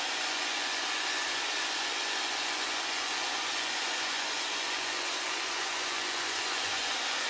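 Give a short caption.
Handheld percussion massage gun running steadily while held against the glute muscles, a constant motor buzz.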